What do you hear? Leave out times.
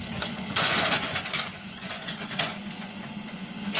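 Mahindra EarthMaster VX backhoe loader's diesel engine running steadily as the backhoe arm digs. A few short noisy bursts sit over it.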